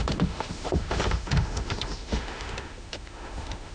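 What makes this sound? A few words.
fish splashing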